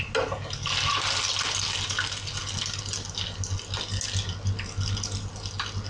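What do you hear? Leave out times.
Pumpkin cutlets sizzling in oil in a frying pan, with scattered clicks and scrapes of a spatula against the pan.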